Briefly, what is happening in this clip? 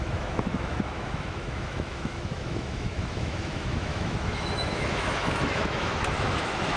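Airbus A320 airliner on final approach, its jet engines a steady rushing noise that grows fuller as the aircraft nears.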